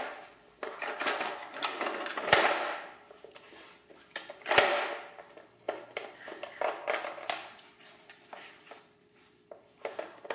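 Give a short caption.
Hard plastic dog treat puzzle shoved and knocked about on a tile floor by a dog nosing for treats: irregular clattering and rattling, with about half a dozen sharp, loud knocks.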